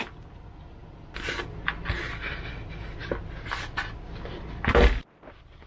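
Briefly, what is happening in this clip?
Handling noise of an EPP foam model-plane fuselage and tailplane being turned and gripped in the hands: scattered clicks.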